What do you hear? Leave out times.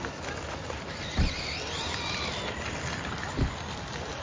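Electric brushless motor of a 1/8-scale RC buggy (Kyosho Inferno MP 7.5 electric conversion) whining, its pitch rising and falling with the throttle, over the hiss of tyres spinning on loose gravel.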